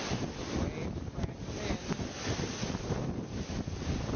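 Wind buffeting the camera microphone: a steady, loud rushing noise that rises and falls.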